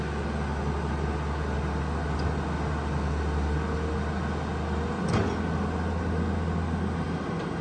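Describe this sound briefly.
Tata Hitachi 200 tracked hydraulic excavator's diesel engine running steadily as it digs and swings to load a dump truck.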